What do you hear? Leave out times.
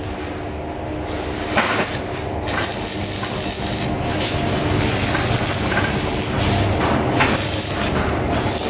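Electric arc welding on a steel-tube chair frame, running steadily over a low hum.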